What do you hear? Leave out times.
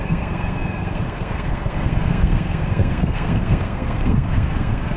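Motorcycle being ridden along a road: steady engine and wind and road noise.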